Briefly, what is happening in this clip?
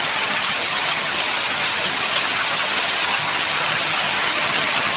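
Heavy rain pouring steadily onto a stone-paved terrace.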